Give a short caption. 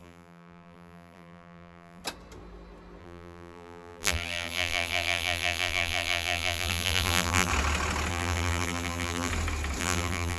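24-valve 5.9 L Cummins diesel engine being cranked on its starter in two goes.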